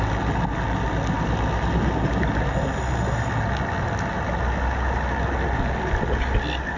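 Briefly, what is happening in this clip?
Audio from a camera underwater on a scuba dive: a steady low rumble of water against the housing.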